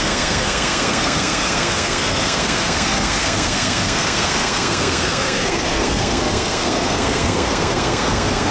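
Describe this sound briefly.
Waterfall: a steady rush of water plunging into a shallow pool.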